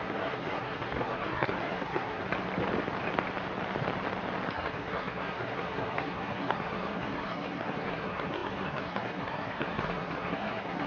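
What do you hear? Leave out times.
Hiss and crackle of an old optical film soundtrack.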